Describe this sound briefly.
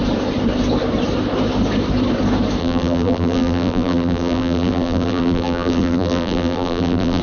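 Aquarium water pump running: steady trickling and bubbling of water over a low electric hum, with small irregular ticks.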